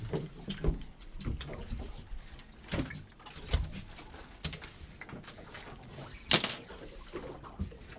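Knocks, thumps and clatter of fishing tackle being handled on a boat deck while an angler reels in, over a low rumble of wind on the microphone; a sharp clack stands out about six and a half seconds in.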